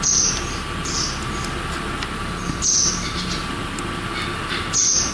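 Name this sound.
wagtail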